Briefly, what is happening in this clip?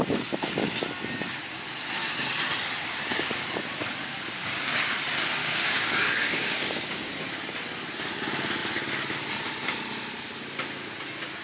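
Street traffic, with motorcycles passing.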